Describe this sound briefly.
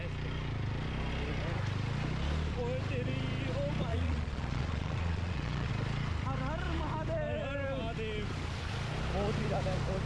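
Single-cylinder engine of a TVS Apache 160 motorcycle running at low speed with a steady low rumble as the bike rides through a shallow flowing river, the front wheel splashing through the water.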